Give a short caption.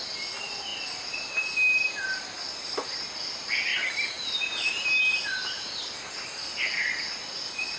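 Outdoor background of insects shrilling steadily.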